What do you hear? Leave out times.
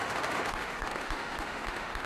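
Audience applauding.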